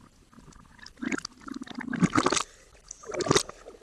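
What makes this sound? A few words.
wind and waves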